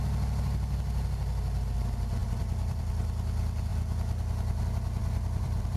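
1977 Chevrolet K10 pickup's carbureted engine running steadily and loudly shortly after a cold start, heard from inside the cab, its note briefly dipping near the end.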